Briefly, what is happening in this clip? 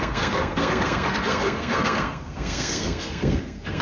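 Bristle brush scrubbing oil paint across a canvas: a long run of scratchy strokes.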